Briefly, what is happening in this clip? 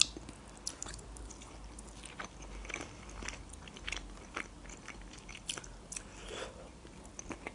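Close-miked chewing and wet mouth sounds of a person eating mackerel.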